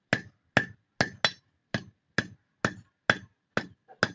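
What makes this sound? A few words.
hammer on anvil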